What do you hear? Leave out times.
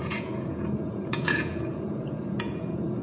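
Liquid poured from a small carton into a glass bowl.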